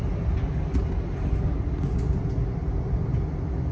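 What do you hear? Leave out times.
Inside the carriage of a Great Northern electric train running between stations.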